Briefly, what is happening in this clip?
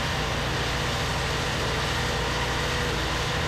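Kubota tractor's diesel engine running steadily under load while pulling a disc mower through hay, with the mower's spinning drive adding to the din. A couple of steady held tones ride over the low engine rumble.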